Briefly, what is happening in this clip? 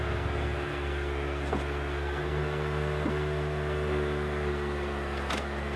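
Car engine running steadily in gear, turning a drive wheel fitted with a screw-cone log splitter, while logs are forced onto the spinning cone and split.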